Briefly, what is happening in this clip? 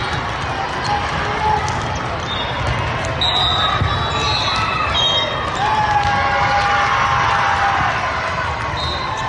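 Indoor volleyball rally.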